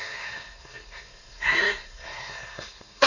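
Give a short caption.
A person's breathy gasps and sniffs in a run of short bursts.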